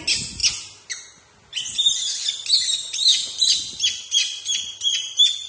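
Rapid high-pitched chirping calls, several a second, thickest from about one and a half seconds in.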